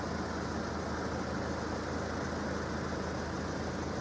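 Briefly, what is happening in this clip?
Car engine idling steadily, with a constant low hum.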